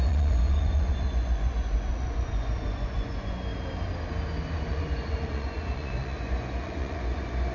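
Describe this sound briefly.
EMD SD70ACe/45 diesel-electric locomotive's 16-cylinder two-stroke engine running loud with a deep pulsing throb.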